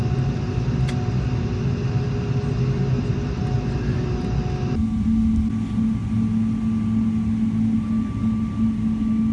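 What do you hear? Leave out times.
Steady low rumble and hum inside an Airbus A330's passenger cabin on the ground.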